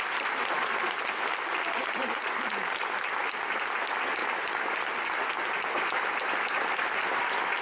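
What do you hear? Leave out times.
Theatre audience applauding.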